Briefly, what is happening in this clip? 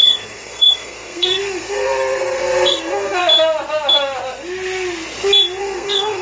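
Smoke alarm beeping in its temporal-three pattern.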